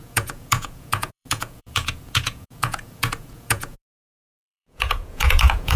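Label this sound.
computer keyboard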